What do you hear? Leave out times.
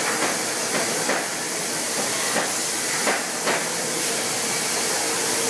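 Pade CNC machining center cutting wooden chair components.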